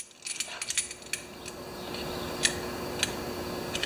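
Scattered light clicks and sharp little taps, a cluster at first and then a few single ticks, from hands handling a plastic Honda GX160 recoil starter and its rope handle.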